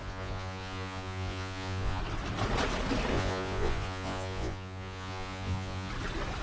Fort St Jean, Prom. Louis Brauquier, Marseille - sea flux